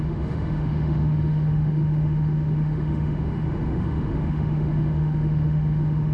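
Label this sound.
jet engine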